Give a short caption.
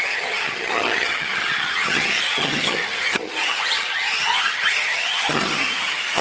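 Several radio-controlled UTV trucks racing on a smooth concrete floor: small electric motors whining, their pitch rising and falling again and again with the throttle, mixed with tyre squeals.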